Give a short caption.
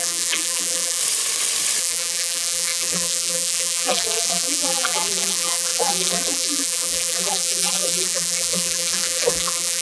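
Sliced red onions sizzling in a little oil in a metal pan, stirred with a wooden spoon that scrapes and ticks against the pan.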